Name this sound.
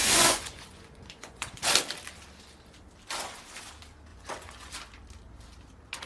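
footsteps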